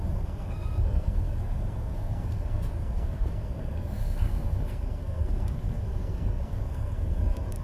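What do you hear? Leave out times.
Passenger train carriage running at speed on the rails, heard from inside the coach: a steady, dense low rumble of wheels and running gear with a few faint clicks.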